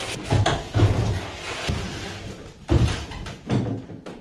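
Plywood crate parts being handled and set down: a series of wooden thuds and knocks with some scraping, the sharpest and loudest knock near the end.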